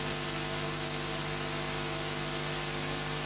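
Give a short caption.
Steady electrical hum with a faint hiss, unchanging throughout, with a faint wavering high whine over it.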